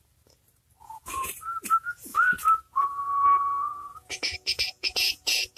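A man whistling a few short notes and then holding one long, steady note, followed by a quick run of short scratchy rustles near the end as the felt damping mat is handled.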